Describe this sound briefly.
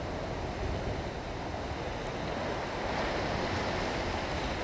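Sea surf washing and breaking against the rocks in a steady rush, with wind buffeting the microphone.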